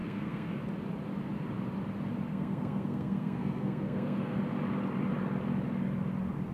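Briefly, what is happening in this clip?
Yakovlev Yak-52 trainers' nine-cylinder radial engines at takeoff power as the aircraft take off in pairs, propellers running.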